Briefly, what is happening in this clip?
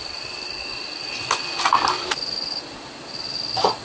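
Insects chirring steadily at a high pitch.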